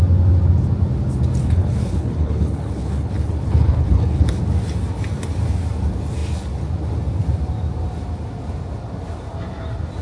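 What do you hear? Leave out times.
Car driving through a road tunnel: a steady low rumble of tyre, engine and traffic noise.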